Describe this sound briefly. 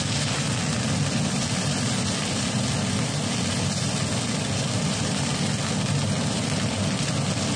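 Chicken wings sizzling steadily as they fry in oil in a nonstick pan, over a steady low hum.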